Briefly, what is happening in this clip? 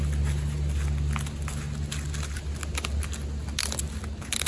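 Striped skunk eating nuts from a plate, crunching them in a string of short, sharp crunches.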